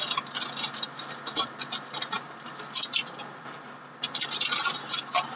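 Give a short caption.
Paper rustling and crinkling in several short bursts as a polka-dot paper gift bag is handled and its sealed top worked open.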